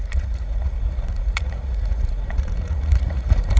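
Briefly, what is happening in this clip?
Bicycle in motion heard from a camera riding with it: a steady low wind rumble on the microphone, broken by frequent sharp clicks and rattles from the bike.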